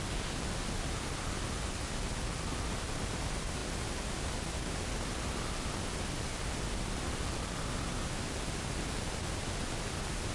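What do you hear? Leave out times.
Steady hiss and low rumble of an open voice-over microphone, with no distinct events.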